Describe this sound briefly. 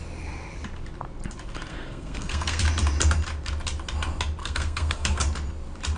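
Typing on a computer keyboard.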